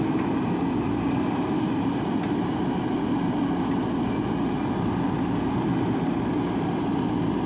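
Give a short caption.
JCB 3DX backhoe loader's diesel engine running steadily while the backhoe arm digs and dumps soil.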